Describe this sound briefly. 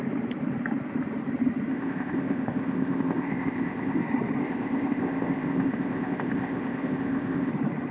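Motorcycle engine running steadily at low revs as the bike rolls slowly.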